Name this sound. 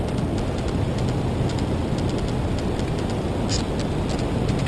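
trail camera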